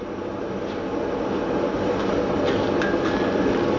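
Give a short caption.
Hand hammer blows on red-hot steel lying over the horn of a French anvil.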